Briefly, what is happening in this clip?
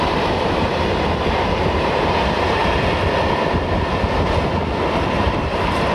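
Freight train of open wagons behind an OSE class 120 (Siemens ES64) electric locomotive passing at speed: a steady rumble and rattle of wheels on the rails, with clickety-clack and a few steady ringing tones over it.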